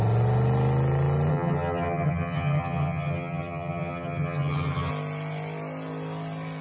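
Lowered Chevrolet S-10 pickup's engine held at high revs through a smoky rear-tyre burnout. The engine note climbs, dips briefly about two and a half seconds in, then holds and slowly fades.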